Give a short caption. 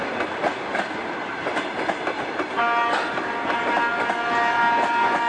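Passenger carriages rolling past close by, wheels clicking over the rail joints with a steady rumble.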